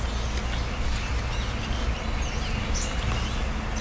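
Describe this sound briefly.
A cleaver scoring the skin of a raw whole chicken on a wooden chopping board.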